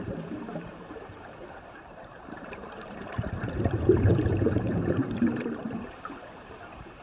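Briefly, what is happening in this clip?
Scuba regulator exhaling.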